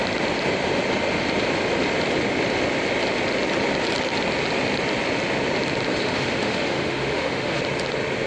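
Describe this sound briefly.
Motorcycle being ridden at road speed, heard from a camera mounted on the bike: steady rushing wind noise over the engine's running note, whose pitch drifts slightly up and down through the bends.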